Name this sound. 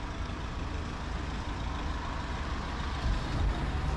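road vehicle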